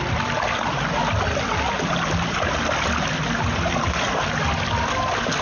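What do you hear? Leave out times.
English bulldog splashing as it wades through shallow pool water and snaps at it, with sharp splashes scattered over a steady trickle of running water.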